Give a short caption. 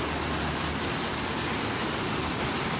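Steady rush of floodwater and rain, with vehicle engines running as a motorbike and a truck drive through the water on the flooded road.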